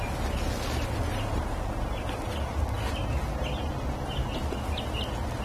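Steady low background rumble, with a run of short, high bird-like chirps from about one and a half seconds in.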